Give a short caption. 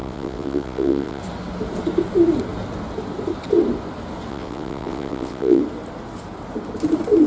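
Pigeon cooing.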